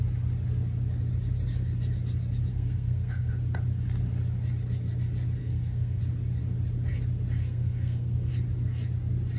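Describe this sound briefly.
Colored pencil scratching across pastel paper in short, faint strokes that come in clusters, over a steady low hum.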